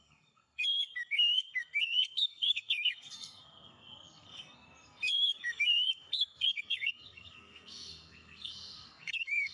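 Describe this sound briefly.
Oriental magpie-robin singing.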